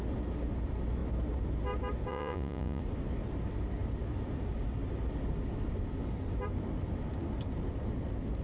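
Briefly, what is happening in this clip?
Steady low road and engine rumble inside a moving car's cabin on a smooth highway.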